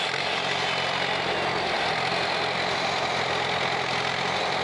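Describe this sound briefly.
Farm tractor's diesel engine running hard under full load as it pulls a weight-transfer sled.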